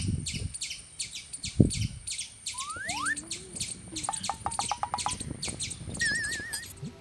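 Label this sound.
birds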